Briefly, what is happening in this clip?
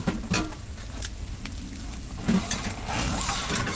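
Metal parts of a camping wood stove being handled and fitted.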